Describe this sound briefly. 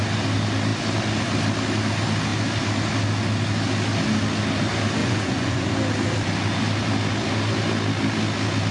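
Parked Boeing 787-8 Dreamliner running, a steady jet noise with a low hum underneath.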